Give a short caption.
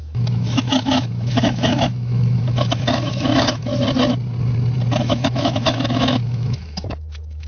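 Turning tool cutting the outside of a spinning acacia bowl blank on a Nova 3000 wood lathe: a loud scraping cut over the lathe's steady hum.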